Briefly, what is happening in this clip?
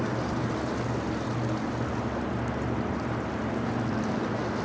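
Steady low drone from the engines of the passing 1,000-foot lake freighter American Integrity, over a constant rush of moving water and wind.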